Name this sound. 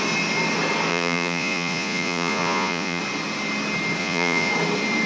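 machine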